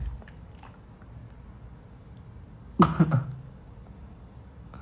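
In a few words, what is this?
dog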